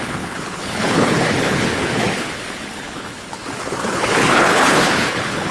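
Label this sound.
ocean waves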